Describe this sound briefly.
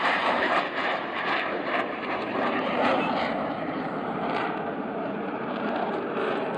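Jet fighter flying a display pass overhead.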